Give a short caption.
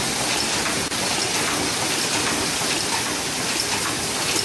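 Paper cup forming machine (AHD-50) running at production speed: a steady, dense mechanical clatter of rapid ticks and knocks.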